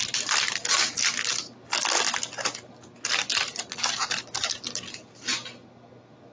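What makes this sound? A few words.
wrapper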